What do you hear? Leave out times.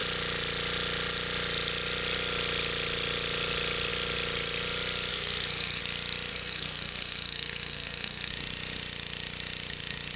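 Small BSA single-cylinder engine running steadily at idle, freshly cold-started after sitting unused for a couple of months.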